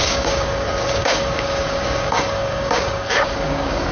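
Sharp chopping blows into a bamboo tube, about five irregularly spaced strokes roughly a second apart, the fourth and fifth close together.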